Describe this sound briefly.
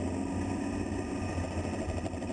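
Midget race car engine running hard on a dirt oval, heard from onboard the car.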